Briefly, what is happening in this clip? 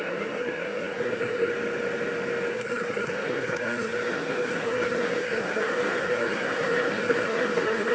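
Diesel semi-truck hauling an oversize load on the highway, its engine and tyres growing steadily louder as it approaches, with a steady hum running underneath.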